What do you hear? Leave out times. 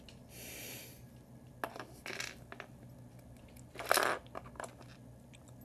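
Loose plastic Lego bricks clicking and rattling as they are picked out of a pile on a wooden floor and pressed together.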